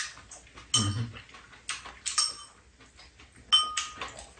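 Metal spoons and chopsticks clinking against ceramic bowls, with the mouth sounds of people eating noodles. There are a few sharp clinks, and a ringing one later on.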